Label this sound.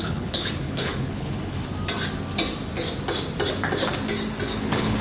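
wok stir-frying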